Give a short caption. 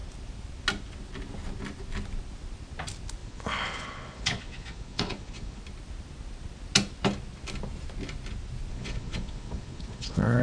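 Hand screwdriver turning the partially threaded mounting screws of an Arctic i11 CPU cooler: scattered small metallic clicks and ticks at irregular intervals, a few of them sharper.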